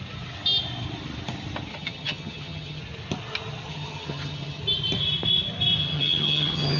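Clicks and light metallic knocks from new rear drum-brake parts on a Mahindra Scorpio being handled and fitted to the backing plate, over a steady low engine rumble. Short high squeaks come about half a second in and again through the last three seconds, the loudest part.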